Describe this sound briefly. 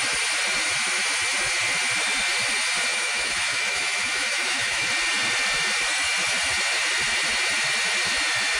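Two Makita rotary hammers, an HR2470 and an HR2610, drilling together into a concrete block: a loud, steady whine with small pitch wobbles.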